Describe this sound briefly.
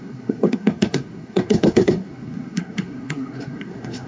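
Spatula knocking and clattering against a stainless steel mixing bowl while batter is stirred, in three quick bursts of rapid knocks.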